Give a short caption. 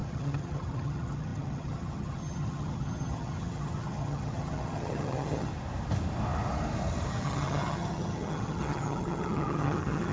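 Outdoor street ambience.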